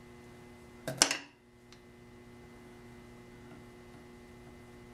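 Metal dividers set down on a drawing board: one brief sharp clatter about a second in, then a faint click, over a low steady hum.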